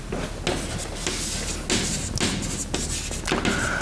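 Chalk on a blackboard as words are written: a series of short, sharp taps and scrapes, irregularly spaced.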